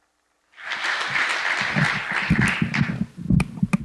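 Audience applause that starts about a second in and dies away, followed by low thumps and a few sharp knocks of a lectern microphone being handled.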